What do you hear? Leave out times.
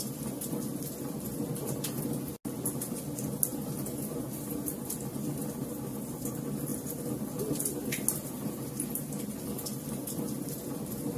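Wood fire of stacked logs burning: a steady low rush of flame with frequent sharp crackles and pops from the wood.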